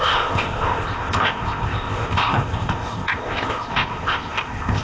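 Long-handled ratchet on a front lower control arm bolt, giving uneven metallic clicks and clinks as it is worked back and forth, with a sharper knock right at the start and another about four seconds in.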